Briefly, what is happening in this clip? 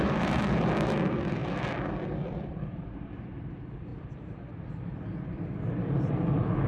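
F-22 Raptor's twin jet engines in afterburner.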